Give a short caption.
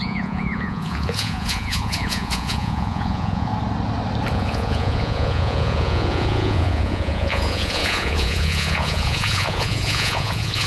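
Water splashing and sloshing as a fishing net is worked and pulled through shallow river water, with scattered sharp splashes and a few short bird calls.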